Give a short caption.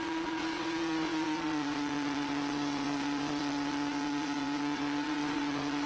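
Brushless electric motor and propeller of a Multiplex PC-6 Porter RC model plane running in flight, very loud from right behind the prop, with airflow rush.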